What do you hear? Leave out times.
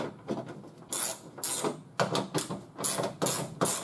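A handheld pneumatic tool runs in a dozen or so short, rapid-clicking bursts as it spins out the nuts and bolts holding a car door's window regulator.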